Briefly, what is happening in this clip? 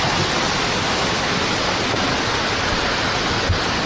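Steady rushing of water from the waterfall and its rocky stream.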